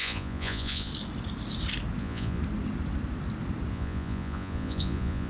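Crisp sheets of nori seaweed crackling and rustling as chopsticks press them down into ramen broth, in the first two seconds. After that, only a few faint ticks from the chopsticks.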